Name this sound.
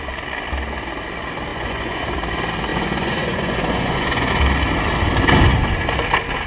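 helicopter crash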